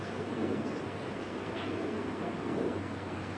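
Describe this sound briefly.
Outdoor background noise.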